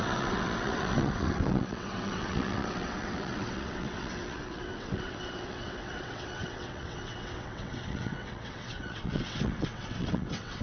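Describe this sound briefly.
Freight cars of a train rolling slowly past, their wheels rumbling on the rails, with thin high-pitched wheel squeals at times.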